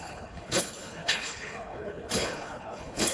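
Four sharp knocks at uneven intervals, ringing briefly in a large echoing hall, with people talking.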